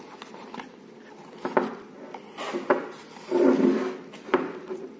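Stepper motors being taken out of a cardboard box and handled: cardboard rustling, with a few sharp knocks as the metal motor bodies knock against each other and the desk.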